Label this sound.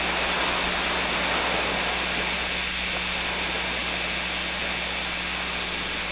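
ambient noise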